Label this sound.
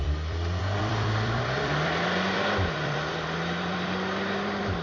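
car engine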